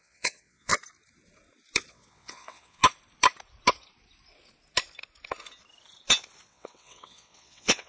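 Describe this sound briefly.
Knife chopping on a wooden cutting board.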